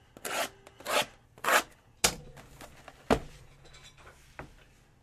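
Cardboard trading-card hobby boxes slid across a table in three quick scrapes, then set down with two sharp knocks about a second apart and a lighter click near the end.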